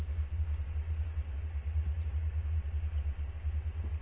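A steady low hum fills the room, with the quiet sounds of a man sipping from a can of iced coffee barely showing above it and a faint tick about four seconds in.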